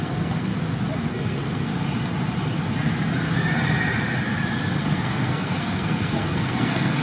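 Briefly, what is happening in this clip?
Outdoor background.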